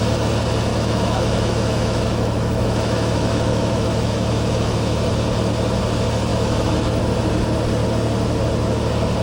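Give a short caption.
Ship's engine and machinery drone: a steady low hum that stays unchanged throughout.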